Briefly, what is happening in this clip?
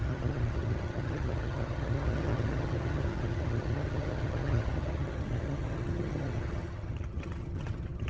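A vehicle driving on a rough unsealed dirt road.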